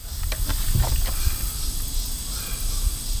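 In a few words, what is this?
rifle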